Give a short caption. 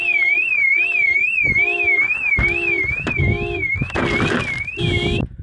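Car alarm sounding, set off by a car window being broken in to reach keys locked inside.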